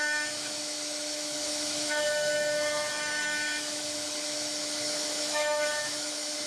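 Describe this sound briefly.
CNC router spindle carving a relief pattern into a wooden board.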